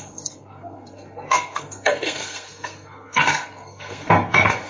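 Kitchen utensils clinking and knocking against dishes: a handful of sharp, separate strikes with a short ring, the loudest two near the end.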